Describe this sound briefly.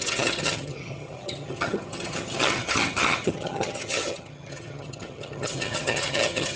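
Small paper sachets of baking powder being torn open, crinkled and tapped as the powder is shaken into a bowl of batter: irregular rustling with short clicks, over a steady low hum.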